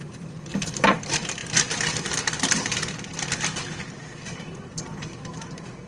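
Kitchen handling noises during food preparation: a sharp knock about half a second in, then a couple of seconds of crackly rustling that fades out.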